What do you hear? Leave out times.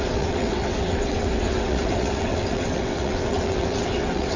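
Fish deep-frying in plenty of hot oil: a steady sizzle with scattered small pops, over the constant hum of the range hood fan.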